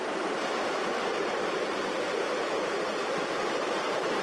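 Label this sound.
ocean surf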